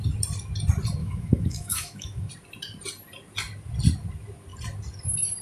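A person chewing a mouthful of rice, chicken curry and raw onion, with an irregular run of low mouth sounds and short clicks and crunches.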